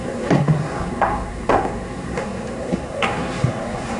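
A few light, sharp clicks and knocks of a metal wheelchair frame being handled at its leg-rest fittings, spread over a few seconds against a faint steady room hum.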